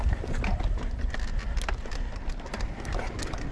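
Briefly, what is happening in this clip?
Mountain bike ridden at speed over dry dirt and grass: wind buffets the camera microphone over the rumble of tyres on the trail.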